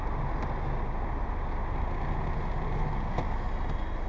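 Power soft top of a sixth-generation Chevrolet Camaro convertible closing: a steady mechanical whir of the roof mechanism over a low, even engine hum, with one faint click about three and a half seconds in.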